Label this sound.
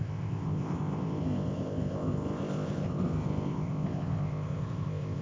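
traffic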